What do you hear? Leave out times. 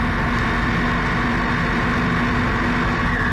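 Vehicle engine running at steady revs while driving.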